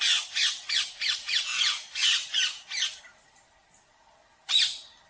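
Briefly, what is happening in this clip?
Indian ringneck parakeet squawking: a quick run of about ten harsh, downward-sweeping screeches.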